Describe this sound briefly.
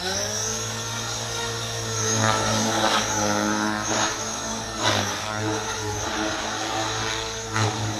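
Electric 450-size RC helicopter with a brushless motor spooling up.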